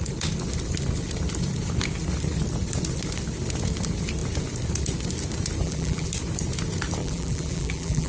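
Fire burning in a fireplace: a steady low rumble of flame with scattered sharp crackles and pops at irregular moments.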